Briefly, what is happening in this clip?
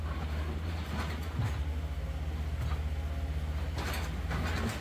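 Diesel engines of a Komatsu PC130 and a Hitachi excavator running under load with a steady low rumble.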